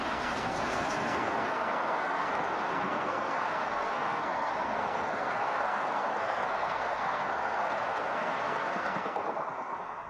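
BR A1 class 4-6-2 steam locomotive 60163 Tornado and its train of coaches passing close by at speed, a loud, continuous rush and rumble of wheels on the rails that dies away near the end as the last coach goes by.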